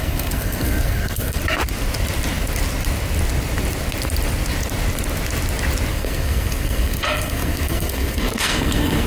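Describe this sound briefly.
Wood fire crackling under a large pan, with scattered sharp pops and snaps.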